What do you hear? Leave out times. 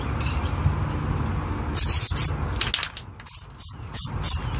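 Aerosol spray paint can hissing in many short bursts.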